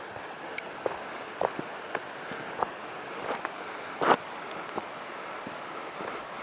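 A hiker's footsteps on rock and gravel: irregular crunches and scuffs, the loudest about four seconds in, over a steady hiss.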